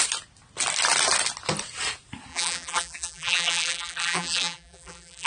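Clear plastic packaging crinkling in several short rustles as hands handle bagged craft supplies.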